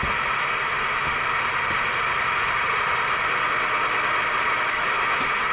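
Steady static hiss from a Cobra 25 LTD Classic CB radio receiver, with a few faint clicks about five seconds in.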